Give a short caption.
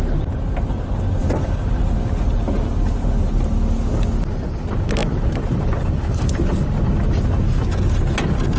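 Car driving over a bumpy dirt track, heard from inside the cabin: a steady low rumble with occasional knocks and rattles.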